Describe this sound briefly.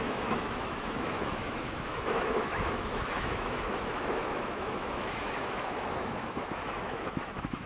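Wind rushing over a phone's microphone while riding down a ski slope, mixed with the hiss and scrape of snow under the filmer's edges.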